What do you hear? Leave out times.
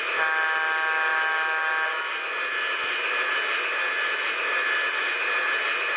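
DCC sound decoder of an HO-scale MTH Union Pacific Veranda gas-turbine locomotive model playing the turbine's steady rushing whine at standstill through its small speaker.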